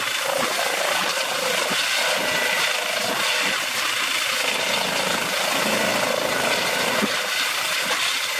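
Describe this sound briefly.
Eurocopter EC135 P2+ helicopter hovering low and turning in place. Its twin turbine engines whine steadily over the noise of the main rotor and the shrouded Fenestron tail rotor.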